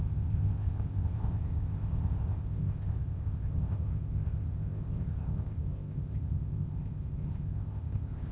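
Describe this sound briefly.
Caltrain Gallery bilevel coach hauled by an F40PH-2 diesel locomotive, running at speed and heard from inside the car: a steady, loud low rumble of the moving train.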